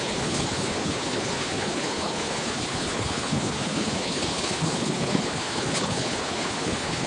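Rough sea surf washing steadily against a jetty's concrete blocks, with wind buffeting the microphone.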